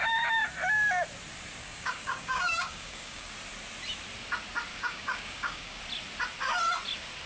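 A rooster crows once, a long call of about a second and a half. Short clucking calls follow in three bursts, over the steady rush of a waterfall.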